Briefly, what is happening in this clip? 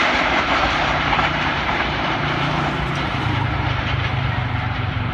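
Tezgam Express passenger coaches rushing past at speed, wheels clacking over the rail joints.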